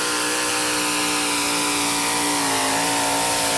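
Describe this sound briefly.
2WD Chevy pulling truck's engine running hard under load on a pull.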